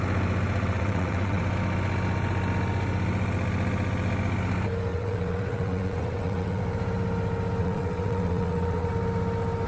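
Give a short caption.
A blue farm tractor's engine running steadily at idle, heard from the driver's seat.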